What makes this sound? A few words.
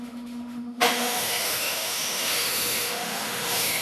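circular saw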